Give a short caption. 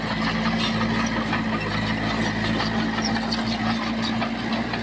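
Diesel engine of heavy earthmoving machinery running steadily, with a constant low engine note and mechanical clatter.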